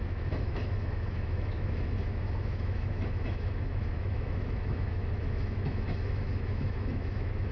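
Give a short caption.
Cabin noise of a moving diesel railcar: a steady low running hum from the engine and wheels on the rails, with a few faint clicks and rattles.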